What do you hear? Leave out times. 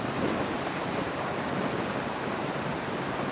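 Water rushing past a moving boat on the river, with wind on the microphone and a low steady hum underneath.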